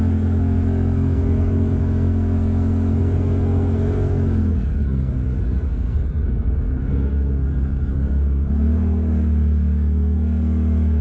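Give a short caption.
Vehicle engine running steadily under way on a dirt road, with tyre and road noise.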